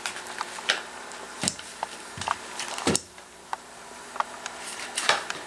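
Homemade aluminum-and-wood stilt boots stepping on carpet: a few soft thumps among scattered small clicks and knocks.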